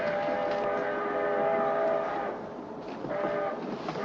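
Train whistle sounding a chord of several tones: one long blast of about two and a half seconds, then a short blast near the end.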